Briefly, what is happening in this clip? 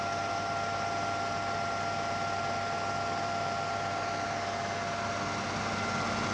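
Super 8 film projector running with its cover off: a steady mechanical hum with a couple of constant whining tones.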